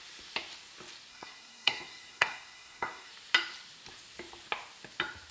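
Wooden spoon stirring chopped fennel, onion, sultanas and pine nuts in a stainless steel frying pan, knocking and scraping against the pan about twice a second, over a faint sizzle of the vegetables frying in oil.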